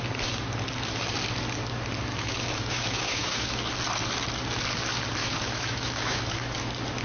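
Plastic toy packaging crinkling and crackling as it is handled and opened, over the steady hum of a fan.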